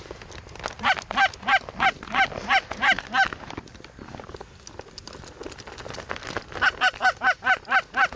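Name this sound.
goose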